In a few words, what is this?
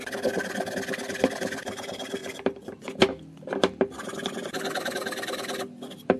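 angle grinder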